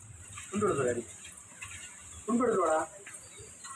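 Two short vocal calls, each about half a second long and a little under two seconds apart, over a faint steady high-pitched hiss.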